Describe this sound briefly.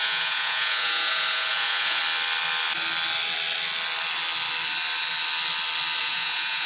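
Small battery-powered pressure washer pump whining steadily as it sprays water against the fins of an aluminium air-conditioner evaporator core, with a hiss of spray.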